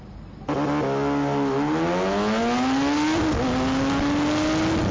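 Kawasaki Ninja ZX-6R inline-four sport motorcycle with a decat stock exhaust accelerating hard, the engine note climbing steadily through the revs with a gear change about three seconds in. Very loud; it cuts in abruptly about a second in and stops abruptly near the end.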